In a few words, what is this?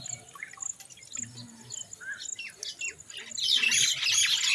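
myna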